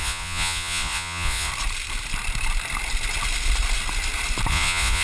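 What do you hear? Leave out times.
Riding noise of a Scott Scale RC 29 hardtail mountain bike descending a rough dirt trail: rattles, clicks and knocks from the bike over the ground, with wind rumbling on the microphone.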